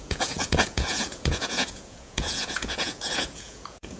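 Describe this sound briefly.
Ballpoint pen drawing on paper.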